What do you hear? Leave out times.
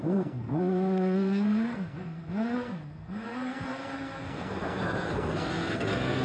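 Rally cars driven flat out on gravel stages, among them a Mitsubishi Lancer Evo IX. The engine pitch climbs and falls over and over as they shift gears and lift for corners, with brief dips as cars pass.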